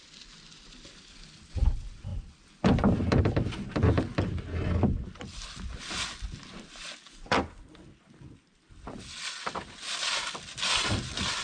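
Close knocks and rustling as the carried canoe and gear shift on the shoulders, with a sharp click near the middle. From about two-thirds of the way in, footsteps crunching through dry fallen leaves.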